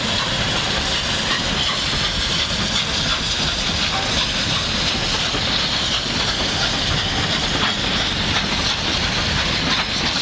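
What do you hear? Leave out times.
Victorian Railways J class 2-8-0 steam locomotive hauling a train of goods wagons past. The wheels on the rails make a steady rumbling clatter at an even level.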